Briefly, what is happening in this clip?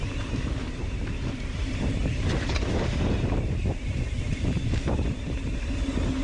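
Wind rushing over the camera microphone with the rattle, knocks and tyre noise of a full-suspension mountain bike descending a rough, rocky trail.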